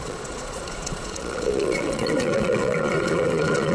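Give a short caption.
A scuba diver breathing through a regulator.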